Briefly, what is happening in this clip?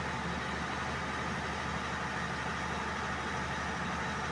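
Perkins 2306 diesel generator set running under electrical load at constant speed: a loud, even engine drone that holds steady in pitch and level throughout.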